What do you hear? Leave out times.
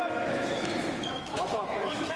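Live basketball game sounds echoing in a gym: a basketball dribbled on the hardwood floor, sneakers squeaking, and players' voices.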